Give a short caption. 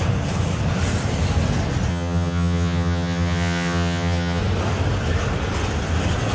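Double-stack intermodal freight train's well cars rolling past close by, steel wheels on rail making a loud, steady noise with a few faint knocks along the way.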